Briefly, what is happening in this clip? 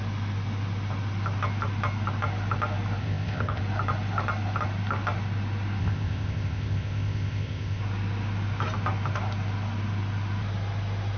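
Steady low hum throughout.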